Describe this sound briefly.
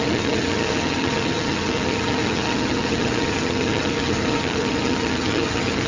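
Steady hum of a running industrial microwave tempering system's cooling-water pump and electrical cabinet: an even machine noise carrying several constant electrical hum tones, unchanging throughout.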